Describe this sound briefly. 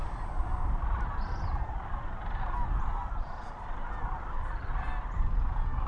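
A large flock of sandhill cranes calling all at once, a dense, unbroken chorus of many overlapping calls, over a low rumble.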